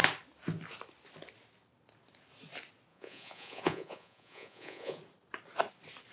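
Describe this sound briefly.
Polyester bags rustling, crinkling and knocking together as an armful of them is shuffled and rearranged.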